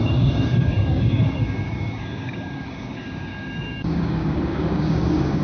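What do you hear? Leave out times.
A VLT light-rail tram passing close by, its electric drive whine slowly rising in pitch as it moves.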